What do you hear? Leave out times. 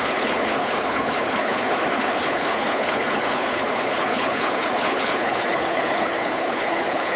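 Diesel-electric locomotives idling in a yard.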